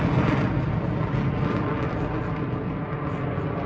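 Jet engine noise from Blue Angels F/A-18 Super Hornets moving away after a pass: the hissing high end dies away within the first second, leaving a steady low rumble.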